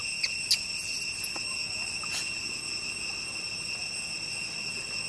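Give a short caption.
Steady high-pitched drone of forest insects.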